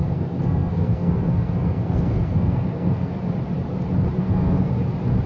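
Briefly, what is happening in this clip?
Cabin sound of a VW Jetta's turbocharged 1.4 TSI four-cylinder engine at highway speed, with road and wind noise.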